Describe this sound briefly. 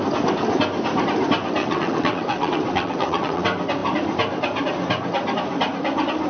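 Körting stationary diesel engine with air-blast fuel injection, running steadily with a fast, even beat of knocks.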